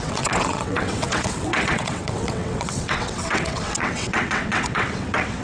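Chalk on a blackboard: a quick, irregular run of sharp taps and short scrapes as an integral is written out.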